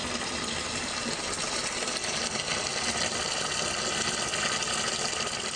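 Water draining from a bus radiator in a steady stream, splashing into a plastic tub below.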